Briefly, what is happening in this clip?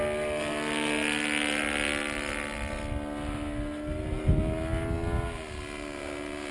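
Radio-controlled Extra 260's YS 120 glow engine running a straight pipe, flying overhead, its pitch sweeping up and down as the plane passes and changes throttle.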